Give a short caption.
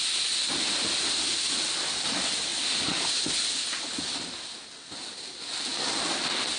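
Chopped straw mushroom substrate rustling and crackling as it is handled in a bag, with a few sharp crinkles.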